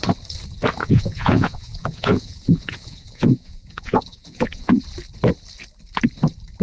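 Small waves lapping against a boat hull, giving faint, irregular hollow slaps and knocks about twice a second.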